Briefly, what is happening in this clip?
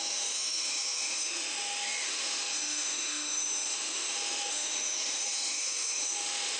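Circular saw unit of a Casadei Multi Ranger RS 4221 CNC machining centre cutting through a wood panel: a loud rasping cut with a high whine from the spinning blade.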